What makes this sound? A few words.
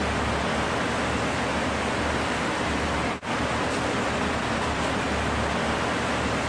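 noise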